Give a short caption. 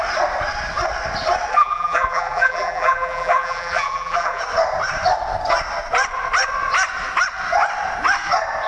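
Many dogs barking and yipping at once, overlapping in a steady, unbroken din.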